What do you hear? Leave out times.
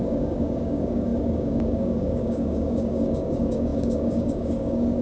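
Hair-cutting scissors snipping through a section of hair.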